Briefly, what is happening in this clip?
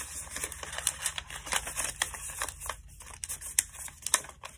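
A sheet of paper being folded and creased by hand: paper rustling and crinkling.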